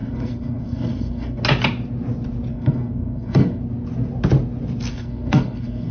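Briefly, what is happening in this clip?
Tarot cards being handled on a table: irregular taps, snaps and flicks as cards are shuffled and laid down, a few louder than the rest, over a steady low hum.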